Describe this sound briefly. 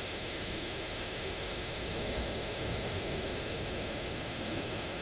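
Air rushing out of a truck tyre through an Apex high-flow valve stem: a loud, steady, high-pitched hiss that starts a moment in. The tyre is being aired down from about 40 PSI toward 25 PSI for off-road driving.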